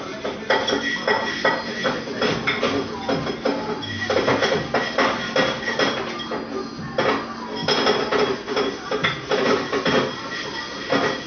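Crockery and cutlery clinking and clattering as they are handled at a kitchen counter, in many irregular sharp knocks.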